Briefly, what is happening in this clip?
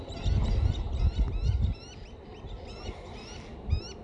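A flock of birds in the riverbank trees calling, with many short rising chirps overlapping one another.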